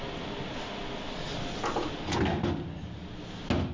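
Steady background noise with a brief stretch of voice a little past halfway and a single sharp knock near the end.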